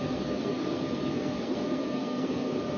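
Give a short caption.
Steady rumble of a moving train heard from inside the carriage.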